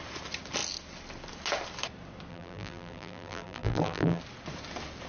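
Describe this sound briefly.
Paperback books taken from a cardboard box and set down on a wooden table one at a time.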